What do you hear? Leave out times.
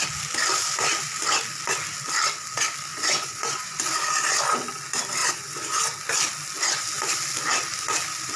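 Metal spatula stirring and scraping a thick ground masala paste in a metal kadhai in quick, regular strokes, over a steady sizzle of frying oil. The masala is being bhuna'd, fried down in oil.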